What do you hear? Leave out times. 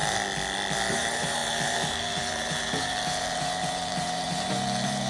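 A 775 DC motor whining at high speed as it drives a homemade PVC jet pump's propeller just under water, churning the water into a jet.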